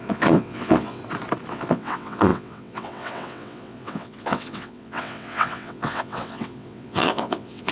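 Shrink-wrapped cardboard hobby boxes being handled and restacked on a table: irregular knocks and taps as the boxes are set down against each other, with some rustle of the plastic wrap.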